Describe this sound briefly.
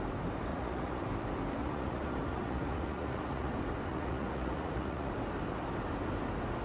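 Steady running noise inside a driverless cable-hauled, rubber-tyred airport people-mover car as it travels along its guideway.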